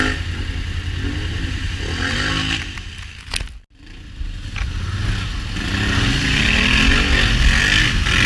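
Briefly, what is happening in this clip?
Off-road vehicle engine, ATV or side-by-side, running and revving, with scraping and clattering knocks and a constant low rumble.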